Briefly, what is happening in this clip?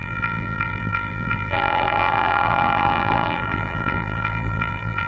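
Union Pacific freight train approaching.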